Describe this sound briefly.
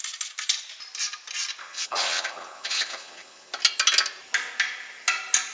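Metal clinks and clanks of hand tools and clutch parts as a truck clutch pressure plate and disc are fitted to an Iveco Cursor 8 engine's flywheel.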